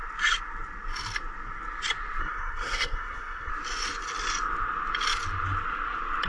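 Steel bricklaying tool scraping and rubbing over the fresh mortar of a brick wall in short irregular strokes, with two sharp clicks near the end.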